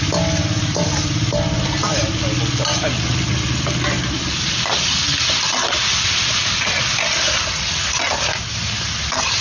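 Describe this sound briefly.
Snails stir-frying with lemongrass and chilies in a steel wok: hot oil sizzling while a metal spatula scrapes and clinks against the wok.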